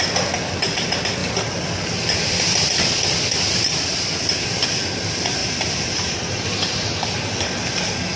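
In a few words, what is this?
utensils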